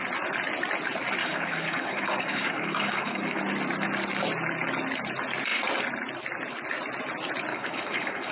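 Thick egg curry gravy simmering in a pan on a gas stove with a steady hiss. A steel ladle clinks against the pan a few times as the eggs are stirred in.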